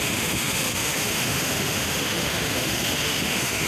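Marinated chicken pieces sizzling steadily in a grill pan with olive oil.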